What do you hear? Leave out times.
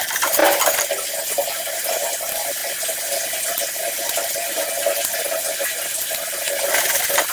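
Wire whisk stirring thick, cooking chocolate syrup in a stainless steel wok.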